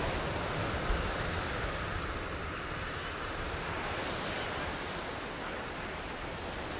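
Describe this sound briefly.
Sea surf breaking and washing up a sandy shore.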